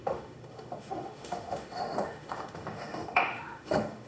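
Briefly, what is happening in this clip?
Concrete landscape stones knocked and scraped against one another as they are set in place, giving several sharp clacks with gritty scraping between them.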